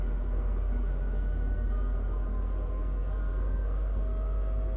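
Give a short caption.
Steady travelling noise from a moving road vehicle: heavy wind rumble on the microphone with a whine of several tones that slowly rise and fall in pitch.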